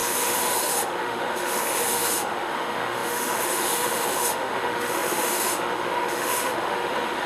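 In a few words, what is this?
file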